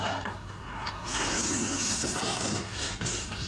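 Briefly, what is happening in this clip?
Eating sounds: wet chewing and slurping of spicy tripe strips, with scattered light clicks of chopsticks against the metal pot.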